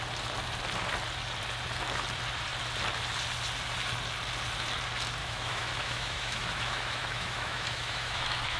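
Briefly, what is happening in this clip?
Chicken, bell peppers and onions sizzling steadily in a cast iron skillet on a wood stove.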